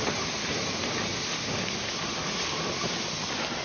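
Wind blowing across the microphone: a steady, loud, rough rushing noise that stops suddenly at the end.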